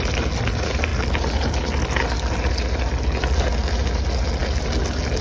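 Ground beef and sausage sizzling in a frying pan while being stirred with a spatula, with a few faint scrapes through the meat, over a steady low hum.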